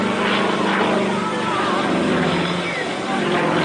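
A Yak-55's nine-cylinder Vedeneyev M-14P radial engine and propeller running at display power overhead, a steady drone whose pitch drops a little about two seconds in.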